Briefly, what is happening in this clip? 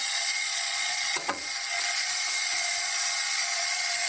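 Small electric motor, most likely the syringe drive of the EMCEE 1140 Micro-Sep, running steadily with a whine over hiss.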